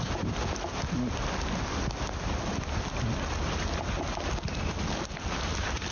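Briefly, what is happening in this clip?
Steady rain falling, with scattered drops pattering close to the microphone.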